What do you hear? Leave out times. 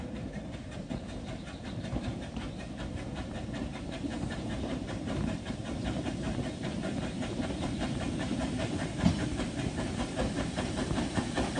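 Narrow-gauge steam tank locomotive (the charter's 1916 Decauville No. 1652) working a train of small wooden coaches past.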